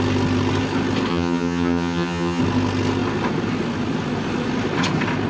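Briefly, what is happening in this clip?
Diesel engines running steadily: a Mahindra 415 DI tractor idling close by.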